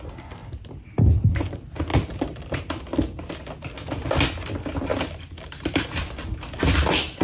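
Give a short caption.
Irregular small clicks, taps and light crinkles of hands handling a toy doll's packaging during an unboxing, with a few louder knocks.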